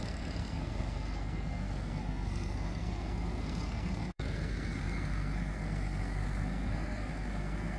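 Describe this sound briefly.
Diesel engines of a JCB 3DX backhoe loader and a Massey Ferguson tractor running steadily as the backhoe digs and loads soil.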